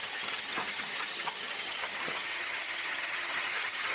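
Breaded pike fillets frying in hot oil in a pan: a steady sizzle with many small crackles and pops.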